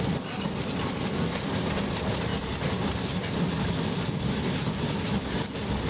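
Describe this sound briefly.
Sacramento Southern Railroad excursion train rolling along the track at steady speed, heard from aboard.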